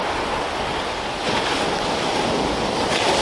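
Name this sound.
surf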